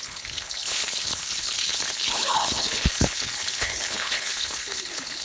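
Whole climbing perch frying in hot oil in a wok, a steady sizzle that gets louder about a second in as another fish goes into the oil. A few dull knocks a little past halfway.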